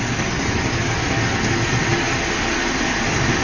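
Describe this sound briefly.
Lathe running while a boring tool takes a final finishing cut inside a large metal ring, a steady machining noise with a high-pitched cutting tone.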